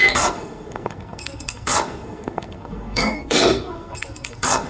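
Lid of an enamelled steel pot knocked and rattled on its pot: about five sharp metallic clinks that ring briefly, with light ticking in between.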